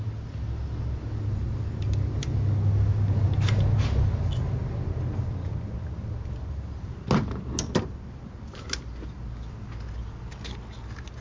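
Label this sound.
socket wrench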